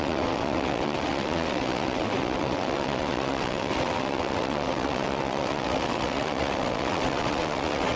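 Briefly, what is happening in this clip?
Space Shuttle Main Engine, a liquid-hydrogen and liquid-oxygen rocket engine, firing at a test stand: a loud, steady roar that holds an even level throughout.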